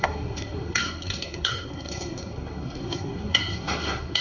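Tableware clinking at a meal: about eight sharp, irregularly spaced clinks, each with a short ringing tone, over a low steady background.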